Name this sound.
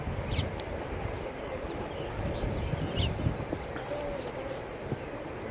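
bird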